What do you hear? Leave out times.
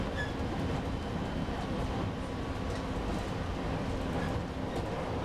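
JR Kyushu 815 series electric train running at steady speed, heard from inside at the front of the train: a constant rumble of wheels on rails with a faint steady hum running through it.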